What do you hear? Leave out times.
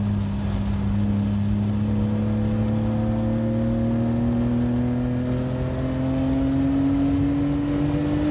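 A car's engine heard from inside the cabin under acceleration.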